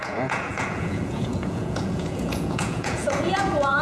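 The last few hand claps of a small audience's applause in the first second, dying away into the low murmur of people in a hall; a voice speaks near the end.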